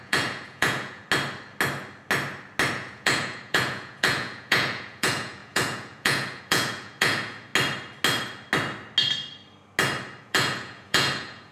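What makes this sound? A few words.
hammer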